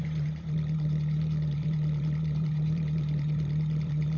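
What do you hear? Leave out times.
Ferrari 458 Italia's naturally aspirated V8 idling steadily through an aftermarket Fi Exhaust.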